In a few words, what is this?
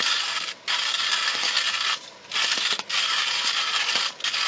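coffee grinder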